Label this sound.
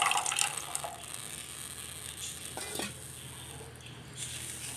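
pouring liquid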